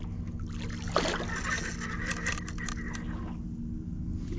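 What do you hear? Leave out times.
A boat's motor idling with a steady low hum, with light water sloshing and scattered clicks and rattles on top.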